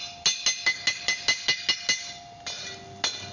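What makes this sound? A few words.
arc welder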